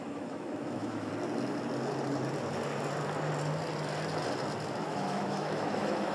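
Model railway train running along the track: the locomotive's electric motor hums under the rolling of wheels on rails, growing louder as it comes nearer.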